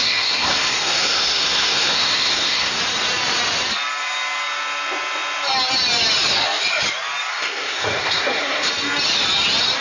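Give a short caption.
A cordless power tool cutting off an inch-and-a-half filler pipe.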